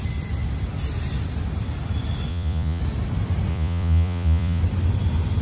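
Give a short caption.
A train rolling through a sharp curve with a steady low rumble and a high, thin wheel squeal: the flanges of steel wheels grinding on the curved rail.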